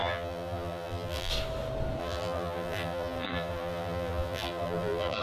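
Light clicks and taps of resin statue parts being handled and fitted onto a quarter-scale statue and its throne, the loudest a few tenths of half a second in, with a faint steady hum underneath.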